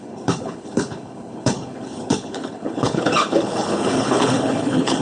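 A basketball being dribbled on a hard floor: a run of sharp bounces about two-thirds of a second apart, thinning out after about three seconds over a low hubbub of background voices.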